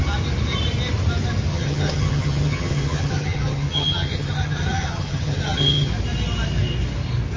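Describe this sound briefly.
Royal Enfield motorcycles idling together in a large group, a steady low engine rumble mixed with street traffic.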